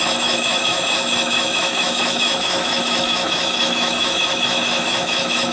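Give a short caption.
Milling machine running a slitting saw through a metal bar on slow power feed: a steady cutting whine with high ringing tones.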